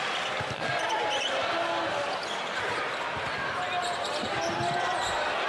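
Basketball arena ambience: a ball being dribbled on a hardwood court under the steady murmur of the crowd.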